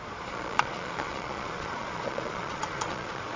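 Steady room hiss with four or five light, sharp clicks scattered through it, from a computer mouse being clicked.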